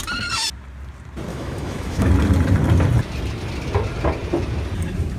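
Low mechanical rumble of moving machinery or a vehicle, with two louder stretches, after a brief high-pitched sound that slides down in pitch at the very start.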